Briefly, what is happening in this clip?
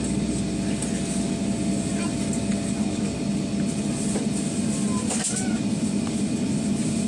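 Cabin noise of a Boeing 757-232 on the ground: its engines run at taxi power as a steady low hum with a faint high whine.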